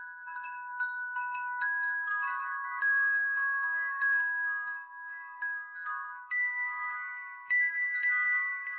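Wind chimes ringing, with many overlapping tones struck again and again, cutting off abruptly just before the end.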